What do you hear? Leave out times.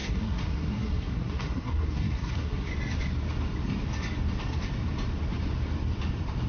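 Passenger coaches of an arriving train rolling past close by: a steady, loud rumble and low hum, with wheels clicking and clacking irregularly over the rail joints.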